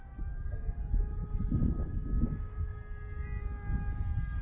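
Electric motor and propeller of a radio-controlled 3D-printed F-35C, running on an E-flite Ultrix 600 power system, whining in the air with a steady pitch that shifts a little with throttle. Wind buffets the microphone underneath.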